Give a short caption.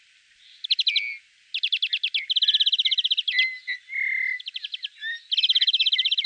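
Small finches at a feeder calling and singing.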